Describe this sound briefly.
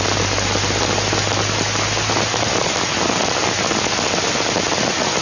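Steady rain falling on forest foliage and ground, an even hiss with no let-up.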